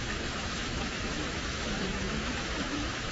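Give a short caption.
Steady rain falling, an even hiss without let-up.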